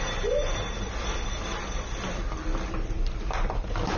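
Dry rice grains pouring from a plastic bag into a ceramic bowl: a steady hiss of falling grains, with a few light clicks near the end.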